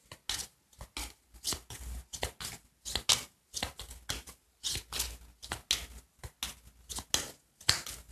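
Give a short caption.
A deck of tarot cards being handled by hand: a faint, irregular run of quick card clicks and flicks.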